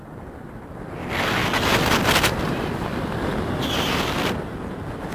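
Airflow buffeting an action camera's microphone during a tandem paraglider flight: a loud, rushing wind noise that eases for about a second early on and then grows stronger again.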